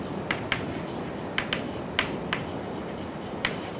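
Chalk writing on a chalkboard: irregular short taps and scrapes of the chalk as letters are formed, over a steady low room noise.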